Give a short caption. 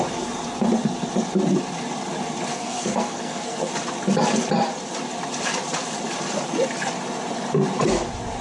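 Kitchen tap running steadily, with dishes and cutlery clattering and knocking against each other.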